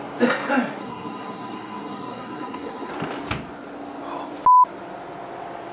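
A short, loud, pure-tone censor bleep about four and a half seconds in, cutting out all other sound while it lasts. Around it is a steady low hum of room noise, with two short loud noises about half a second in.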